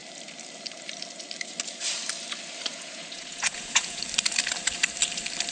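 Bacon and an egg sizzling in a frying pan on a Coleman camp stove, with a steady hiss and frequent pops and crackles of spattering fat that grow busier about halfway through.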